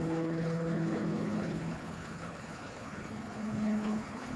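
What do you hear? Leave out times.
Steady rush of a fast ferry's engines and the churning wash at its stern as it holds against the quay with its ramp down.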